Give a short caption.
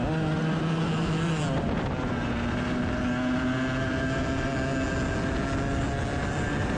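A 100cc two-stroke racing kart engine running hard, heard from on board.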